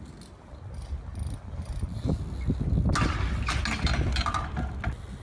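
BMX bike rolling over concrete with a low rumble from the tyres. About two and a half seconds in comes a sharp metallic clack, followed by a few lighter knocks and clatters as the bike meets a ledge and lands.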